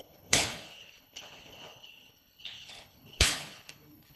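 Two sharp knocks about three seconds apart, with a fainter click between them, over a faint steady high chirring of crickets.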